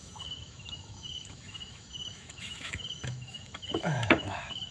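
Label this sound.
cricket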